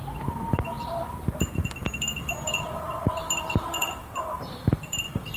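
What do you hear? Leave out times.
A lamb biting and chewing broccoli plant stems.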